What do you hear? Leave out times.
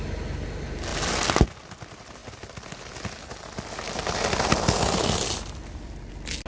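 Hollow plastic toy trucks cracking and snapping under a slowly rolling car tyre, recorded close at ground level: clusters of sharp cracks as each toy gives way.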